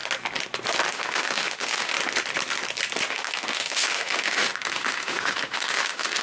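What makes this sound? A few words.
plastic packaging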